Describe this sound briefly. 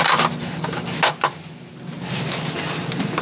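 Irregular clicks, clacks and short rattles of tools and metal and plastic parts being handled while a small step-through motorcycle's body panels and front basket are refitted.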